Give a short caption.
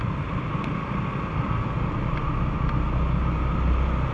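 Steady riding noise from an old Honda Vario 125 scooter moving through traffic on a wet road: wind rushing over the microphone, with a low rumble that comes and goes in long stretches, over the scooter's single-cylinder engine and tyre noise.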